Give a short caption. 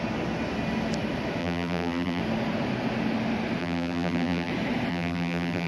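WAP-7 electric locomotive and the Kaveri Express's coaches rolling past close by as the train pulls out of the station: a loud, steady noise of wheels on the rails with a low hum.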